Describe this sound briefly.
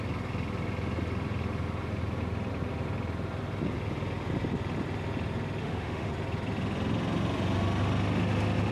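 Golf cart driving along the course path.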